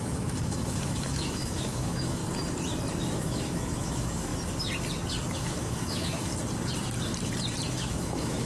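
Outdoor ambience with short bird chirps scattered throughout, over a steady low hum.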